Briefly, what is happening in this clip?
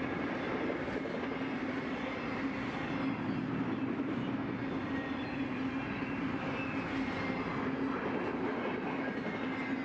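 Double-stack intermodal freight cars rolling past: a loud, steady noise of steel wheels on rail with a constant hum underneath and faint high-pitched ringing tones.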